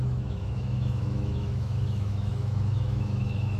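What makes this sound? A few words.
engine, bird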